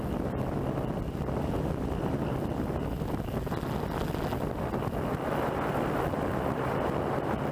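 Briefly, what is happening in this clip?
Yuneec Typhoon G quadcopter's motors and propellers droning steadily in flight, heard from on board, with wind buffeting the microphone.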